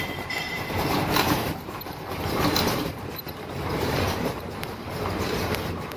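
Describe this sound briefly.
Disposable flat mask making machine with earloop welders running.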